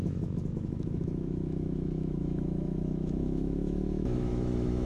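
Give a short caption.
Vespa PX 150's single-cylinder two-stroke engine running through a DRC Victory racing exhaust while riding.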